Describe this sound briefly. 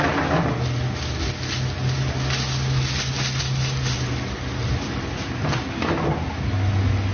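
Clear plastic packaging crinkling and wire dish-rack parts clicking as a new dish rack is unpacked.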